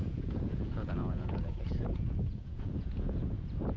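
Wind buffeting the camera's microphone: a steady, heavy rumble, with snatches of a voice in it.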